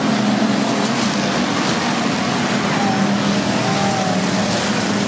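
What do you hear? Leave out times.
A field of dirt-track race cars running at speed around the oval, their engines blending into one steady drone that rises and falls slightly as they circle.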